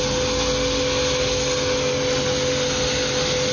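Portable electric pressure washer running steadily: a constant motor hum under an even hiss of water spray.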